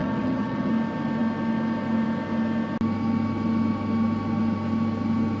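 Wire EDM machine running with a steady hum, a low tone pulsing on and off over several fixed higher tones; the low hum shifts slightly about halfway through.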